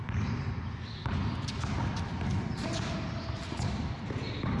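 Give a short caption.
Basketball dribbled on a bare concrete floor: sharp, irregular bounces that echo in a large, hard-walled garage hall.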